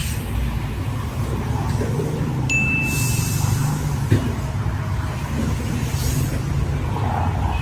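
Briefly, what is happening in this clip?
Street traffic: motor scooters and cars driving past on a city road, a continuous low rumble with passing swells.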